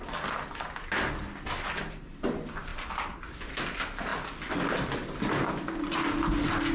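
Footsteps crunching and scuffing over rubble and broken concrete on a tunnel floor, in irregular steps. A steady low hum comes in about five and a half seconds in.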